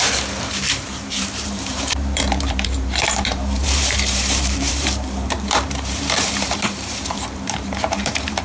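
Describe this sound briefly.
Handling noises: rustling and crinkling with scattered light knocks and clicks as a plastic basket of toiletry bottles is slid out and a crocheted tablecloth is moved about. A steady low hum runs underneath.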